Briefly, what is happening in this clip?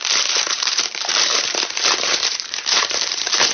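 Clear plastic packaging of bagged diamond-painting drills crinkling as it is handled and turned over in the hands.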